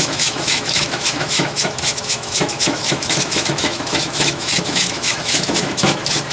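Stiff solvent-tank brush scrubbing a RedMax backpack blower's engine bottom end in solvent, in quick back-and-forth strokes, several a second.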